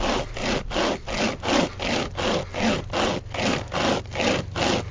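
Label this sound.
pocket chainsaw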